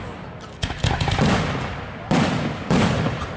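Aerial firework shells bursting overhead: about five sharp bangs, spaced half a second to a second apart, each trailing off into a rumble.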